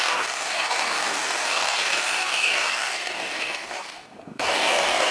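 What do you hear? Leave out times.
Steel ball-bearing wheels of wooden carrinhos de rolemã rolling fast down a paved road, a loud, steady grinding rattle.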